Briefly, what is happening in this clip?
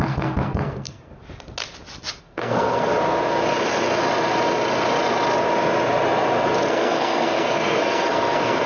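DeWalt DW735X thickness planer spinning down after a pass.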